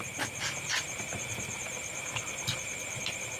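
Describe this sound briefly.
Close-up eating sounds: short, scattered clicks and smacks as boiled crab shells are picked apart by hand and the meat and rice are chewed and sucked from the fingers, over a steady faint high whine.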